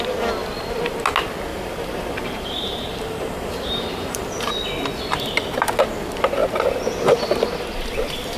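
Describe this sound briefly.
A flying insect buzzing close by, its drone wavering in pitch as it moves, with scattered sharp clicks and ticks over it.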